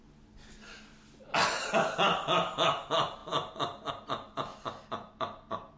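Laughter: after a couple of quiet seconds, a burst of rapid, rhythmic ha-ha pulses, about three or four a second, that gradually fades away near the end.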